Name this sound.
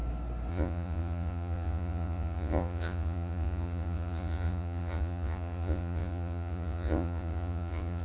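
mallet and chisel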